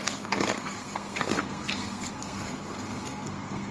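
Pages of a paperback encyclopedia being flipped by hand: a sharp flick, then a few quick papery rustles in the first two seconds. After that only a faint steady hum remains.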